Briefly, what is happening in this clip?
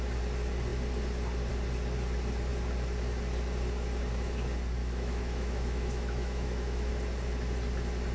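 Steady low mechanical hum of aquarium air pumps and filters running.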